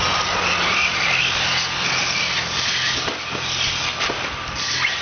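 Several 1/8-scale RC short course trucks racing, their motors whining in pitches that rise and fall with throttle. Sharp knocks come about three and four seconds in and again near the end.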